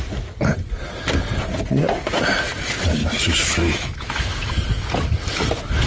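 Hand handling noise on a van's plastic coolant expansion tank and its hose clips: a few sharp plastic clicks and knocks over rustling as the clips and pipework are worked loose.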